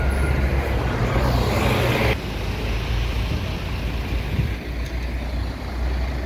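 Road traffic on a city street: a steady low rumble of engines, with a louder hiss of a passing vehicle in the first two and a half seconds that cuts off suddenly.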